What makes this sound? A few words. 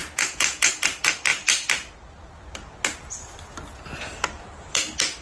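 ratchet wrench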